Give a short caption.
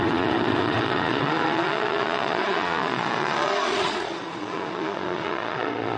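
V8 engines of vintage gasser drag cars running loud and hard on a drag strip.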